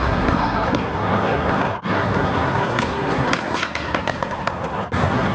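Skateboard wheels rolling over concrete pavers, a steady gritty rumble, broken by several sharp clacks of the board.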